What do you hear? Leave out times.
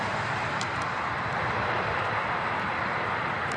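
Jet engines of an Airbus A320-family airliner running loud and steady as it rolls down the runway, a continuous roar with a low rumble underneath.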